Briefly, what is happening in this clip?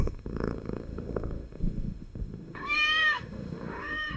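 Domestic cat purring with a low rumble.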